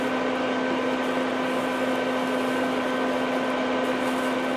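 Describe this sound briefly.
Small electric fan running with a steady hum and whine over soldering of a stained-glass panel.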